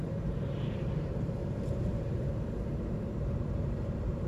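Steady low road rumble of a car driving at speed, tyre and engine noise heard from inside the cabin.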